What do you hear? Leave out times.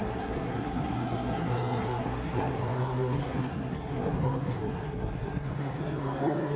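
Jet airliner engines running loud and steady.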